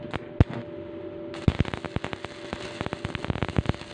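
Stick welding arc crackling and popping as an electrode welds a cylindrical hinge onto a steel tube. A few separate pops in the first second and a half, then a dense, irregular crackle.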